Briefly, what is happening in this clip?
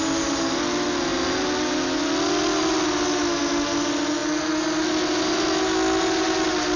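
Brushless motors and 6-inch props of a Ridgeback 280 FPV racing quadcopter, heard up close from its onboard camera.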